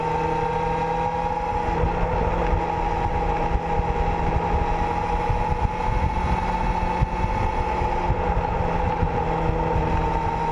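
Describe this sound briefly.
Kawasaki Zephyr's air-cooled inline-four engine running steadily while riding.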